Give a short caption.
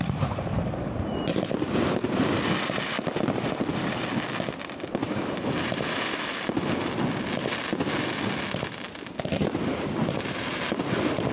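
Fireworks display, with aerial shells bursting in a dense, near-continuous run of bangs and crackles.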